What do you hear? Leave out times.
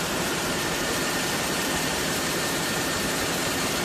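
Sawmill machinery running steadily as powered roller conveyors carry a sawn board: a loud, even mechanical noise with a faint high whine.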